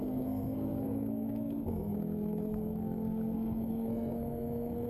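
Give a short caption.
Audi TT RS turbocharged 2.5-litre five-cylinder engine at full throttle, heard inside the cabin.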